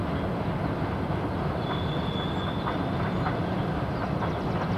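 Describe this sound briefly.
Heavy freight train worked by three VL11M electric locomotives, two at the head and one pushing, heard from afar: a steady running noise of locomotives and wagons on the climb.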